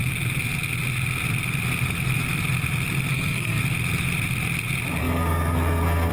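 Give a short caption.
Piper Super Cub's Lycoming flat-four engine and propeller at full takeoff power.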